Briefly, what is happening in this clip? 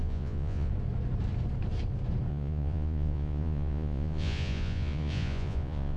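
Volvo B9TL double-decker bus under way, heard from inside: a heavy engine rumble with a faint whine rising and falling in pitch.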